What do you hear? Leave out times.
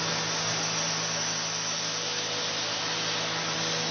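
Tormach 770 CNC mill spindle driving a quarter-inch end mill through a metal part, with a steady machining tone under a constant spray hiss from the nozzle aimed at the cutter.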